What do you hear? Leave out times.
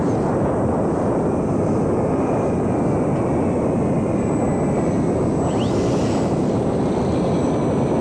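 A small electric radio-controlled airplane in flight: a steady rush of propeller and air noise, with a faint motor whine that drifts slightly in pitch.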